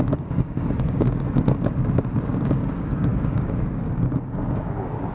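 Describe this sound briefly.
Wind buffeting the microphone of a camera moving along a roadside pavement, over the steady sound of passing road traffic, with frequent short knocks.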